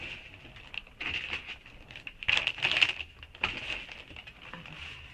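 Rustling and crinkling of packaging as things are handled in a cardboard box, in irregular short bursts, loudest about two seconds in.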